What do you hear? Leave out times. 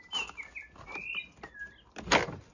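Footsteps crunching on gravel.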